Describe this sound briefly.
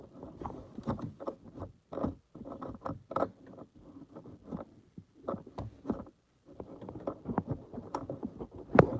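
Scouring pad scrubbing the metal battery cable terminal clamps, an irregular rubbing and scratching with scattered sharp clicks and knocks, cleaning them so they make good contact.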